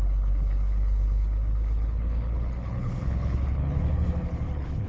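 Scania S 680's V8 diesel engine running at low revs, heard from inside the cab while the truck drives slowly. The low engine note swells about three seconds in.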